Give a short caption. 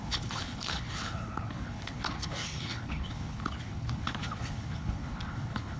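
Tennis balls bouncing on a hard court and being struck with a racket during a forehand drill: an irregular string of sharp pops and knocks, some louder than others.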